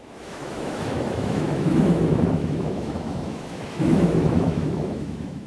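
Ocean surf breaking in two surges of rushing noise. The first builds up slowly; the second comes in suddenly about three and a half seconds in, then fades away.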